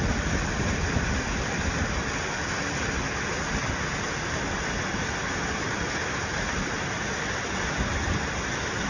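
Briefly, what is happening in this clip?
Waterfall rushing steadily, white water pouring off a rock ledge into a pool below.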